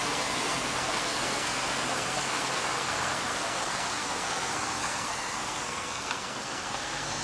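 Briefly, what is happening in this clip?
A vehicle passing along a wet, flooded street.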